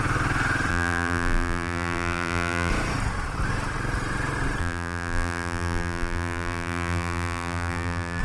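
Royal Enfield Himalayan 450's single-cylinder engine running under way as the motorcycle is ridden, with a brief dip in the engine note about three seconds in. The bike goes over a pothole without the knock its steering-head bearing (cone set) usually gives there.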